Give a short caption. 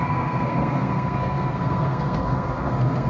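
Diesel locomotive chord horn sounding the grade-crossing signal, long, long, short, long, over the steady rumble of the passing locomotives' engines, from a model train's sound system.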